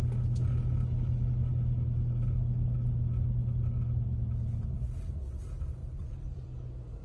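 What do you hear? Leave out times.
Car interior road noise while driving on snow-covered streets: a steady low engine and tyre rumble.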